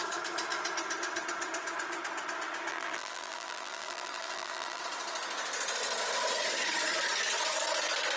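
Homemade steam motorcycle's steam engine chuffing in a fast, even rhythm as it rides along. It grows louder around the middle and fades away near the end.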